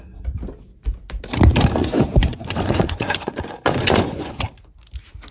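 Fidget toys rattling and clattering against a metal cart basket as they are put in, a dense run of knocks and clicks with the loudest thump about one and a half seconds in.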